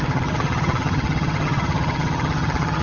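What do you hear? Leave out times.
Motorcycle engine running steadily as the bike is ridden over a rough broken road.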